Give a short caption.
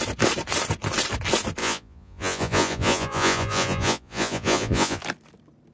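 Slime being squeezed and worked by hand, giving dense, fast crackling and popping with squishy scraping, in several stretches broken by short pauses.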